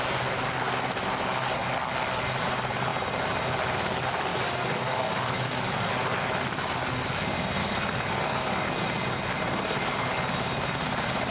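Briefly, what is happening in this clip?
Steady engine drone with a low hum, unchanging in pitch and loudness throughout.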